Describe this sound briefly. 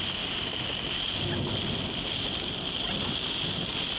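Heavy rain pelting a car's roof and windshield, heard from inside the car as a dense, steady hiss.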